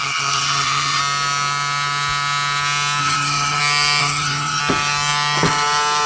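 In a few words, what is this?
decoy motor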